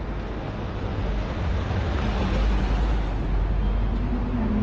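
Street traffic with a heavy vehicle passing close by: a low rumble and road noise that swell to a peak about midway, with a low engine hum near the end.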